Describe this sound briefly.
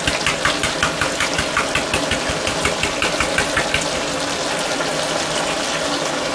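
Chili powder shaken from a spice container over a pot of chili.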